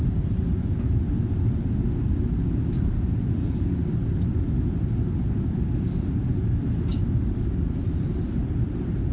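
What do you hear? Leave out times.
Jet airliner cabin noise during the climb after takeoff, heard from inside the cabin: a steady, loud low rumble of the engines at climb power and the airflow.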